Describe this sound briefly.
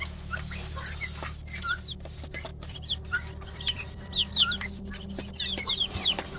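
A cage full of young native chicken chicks peeping, with many short, high, falling calls overlapping throughout.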